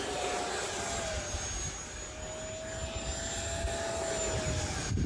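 Electric ducted fan of an RC T-33 Shooting Star model jet whining steadily as it flies, its pitch dropping a little about a second in and again near the end. A few low thumps come near the end.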